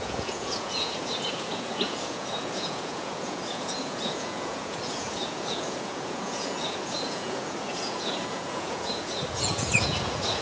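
Outdoor ambience with small birds chirping in short, repeated high calls. A brief louder noise near the end.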